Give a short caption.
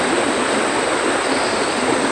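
Steady riverside ambience: an even rush of flowing river water under a continuous high insect drone, with faint scattered chirps now and then.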